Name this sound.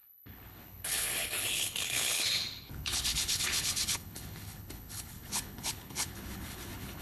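sanding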